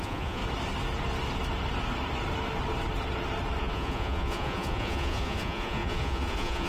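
Steady low rumble of a Nova Bus city bus running, heard from inside the cabin, with a faint hum that grows plainer near the end.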